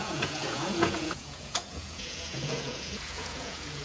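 Beef intestines and liver sizzling on a hot stone griddle, a steady frying hiss, with a single sharp click about one and a half seconds in and faint chatter behind.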